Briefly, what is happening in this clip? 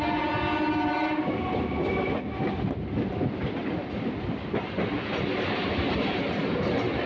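Train horn sounding in two blasts.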